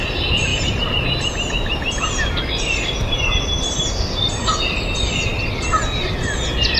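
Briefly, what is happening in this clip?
Dawn chorus: many birds singing at once in overlapping chirps, trills and whistles.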